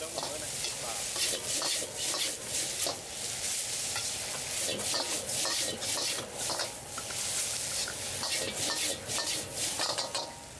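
Noodles being stir-fried in a metal wok: a metal spatula scrapes and clanks against the wok in quick repeated strokes over steady sizzling. The scraping stops about a second before the end, leaving the sizzle.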